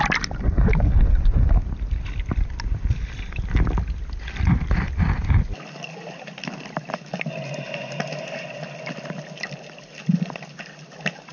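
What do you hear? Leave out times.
Sea water splashing and sloshing around the camera at the surface.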